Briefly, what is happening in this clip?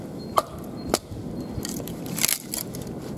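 Hatchet chopping and splitting wood into kindling: irregular sharp chops and cracking knocks as the pieces split.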